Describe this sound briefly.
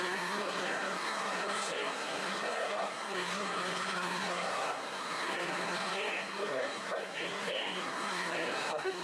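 Steady fan-like rushing with a constant low hum from running boiler-room equipment, with a man's voice talking over it.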